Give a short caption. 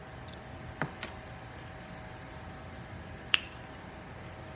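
Metal spoon clicking against a plate a few times.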